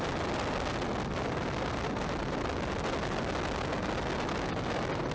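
Steady rush of wind and riding noise on the microphone of a camera mounted on a moving Kawasaki KLR 650 motorcycle, with no distinct engine note standing out.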